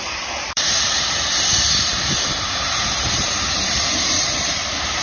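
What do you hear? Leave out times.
Lancashire & Yorkshire Railway No. 957, a 0-6-0 steam locomotive, hissing steam.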